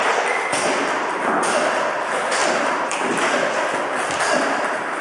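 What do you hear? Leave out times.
Celluloid-type table tennis balls clicking sharply in quick succession, struck by rubber-faced bats and bouncing on the table, during multiball practice. The player answers the fed balls with backhand chops and forehand topspin strokes.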